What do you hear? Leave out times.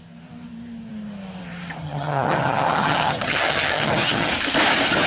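Peugeot 309 rally car's engine note falling away.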